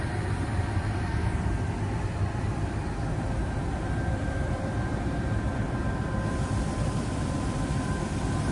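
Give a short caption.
Pacific National NR class diesel-electric locomotives at the head of a freight train, engines running with a low hum and a few steady whining tones, growing louder as the train approaches.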